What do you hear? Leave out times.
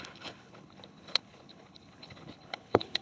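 Kittens moving about on cardboard and paper in a plastic crate.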